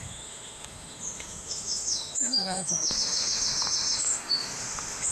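A bird calling in short, high, downward-sweeping chirps, with a fast run of about ten notes a little over two and a half seconds in.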